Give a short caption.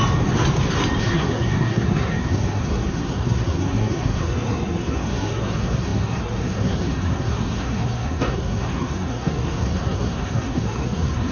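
Freight train of covered hopper cars rolling steadily across a stone arch bridge: a continuous low rumble of wheels on rail, with a couple of brief high wheel squeals.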